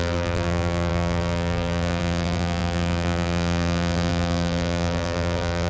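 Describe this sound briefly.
Gas pressure washer's small engine catching right after a pull start.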